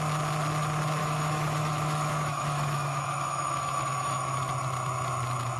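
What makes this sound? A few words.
motorcycle engine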